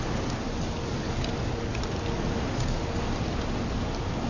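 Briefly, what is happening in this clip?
Steady outdoor ambience.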